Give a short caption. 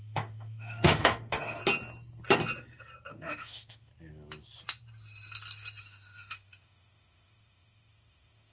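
Steel rocker arms and a rocker shaft from a Mopar 360 being handled on a metal workbench.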